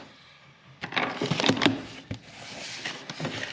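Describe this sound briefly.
Cardboard shipping box being opened by hand, its flaps pulled apart.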